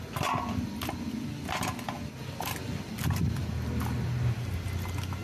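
Raw chicken pieces being handled in a stainless steel bowl: a string of sharp clinks and knocks, the loudest about a second and one and a half seconds in, over a faint low hum.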